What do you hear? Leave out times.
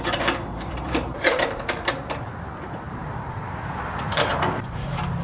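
Wrenches clicking and clinking on a bolt and jam nut as a homemade sheet-metal vent is tightened onto a steel barbecue grill.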